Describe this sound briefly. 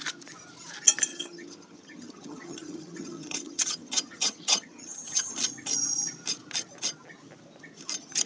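A whole fish being scaled against the blade of a boti, a curved knife set upright on a wooden base: quick runs of sharp scraping clicks as the scales are rasped off, several strokes at a time with short pauses between.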